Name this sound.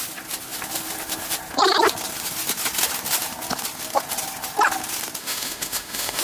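dog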